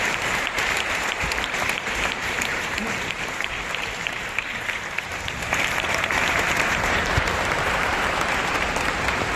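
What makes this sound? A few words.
applause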